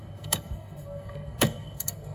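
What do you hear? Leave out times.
Nippon Signal push-button ticket machine's banknote acceptor drawing in and checking a 1,000-yen note.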